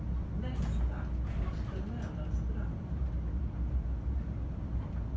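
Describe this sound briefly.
Volvo city bus heard from inside near the front.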